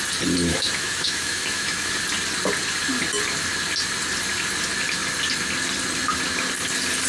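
Battered potato slices deep-frying in hot vegetable oil in a karahi: a steady sizzle with frequent small crackles and pops.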